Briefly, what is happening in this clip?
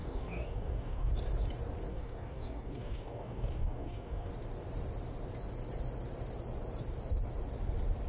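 Small songbird calling in repeated quick runs of six to eight short, high, down-slurred notes, several runs spread through the stretch, with scattered short high ticks over a steady low background rumble.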